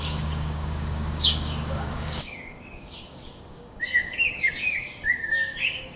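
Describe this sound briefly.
Small birds chirping and warbling: short, sharp high notes and quick twittering phrases repeating throughout, over a steady low rumble.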